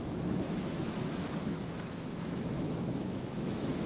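Heavy rain pouring down steadily in a severe thunderstorm, an even, unbroken noise with no single claps standing out.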